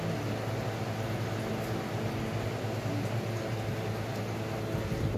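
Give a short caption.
A steady mechanical hum, several even tones held together, runs under faint taps of a knife cutting chillies on a stone board.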